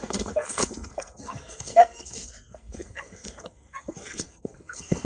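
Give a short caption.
A dog whining and yipping in short, repeated calls, with scattered sharp knocks and steps in between.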